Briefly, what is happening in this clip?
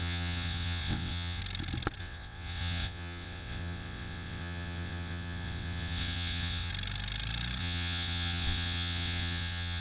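BVP-1 (BMP-1) infantry fighting vehicle on the move.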